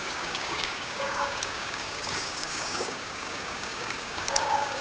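Steady rushing of a small river flowing over stones by a culvert, with a couple of faint short mid-pitched sounds about a second in and near the end.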